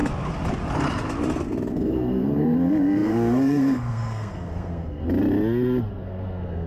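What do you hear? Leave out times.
Yamaha YZ125X two-stroke dirt bike engine revving up in several surges, its pitch climbing on each pull of the throttle and dropping off between them.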